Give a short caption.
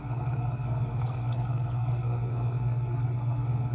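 Air-conditioner condensing unit running with a steady, loud low hum. A few light clicks and knocks sound over it now and then.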